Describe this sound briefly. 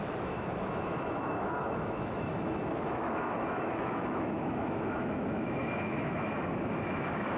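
Jet airliner engines at takeoff power: a steady loud roar, first from a twin-engine Embraer regional jet climbing out.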